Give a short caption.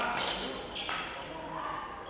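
Badminton footwork on an indoor hall court.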